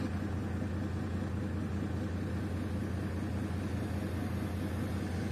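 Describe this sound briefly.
Diesel engines of loaded logging trucks running steadily.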